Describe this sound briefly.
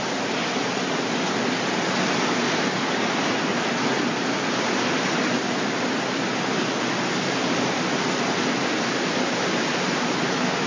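Montreal Metro MR-73 rubber-tyred train running into the station along the platform: a steady, loud rushing roll with a low hum underneath.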